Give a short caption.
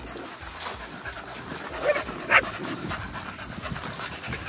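Dogs panting hard as they run about in a pack.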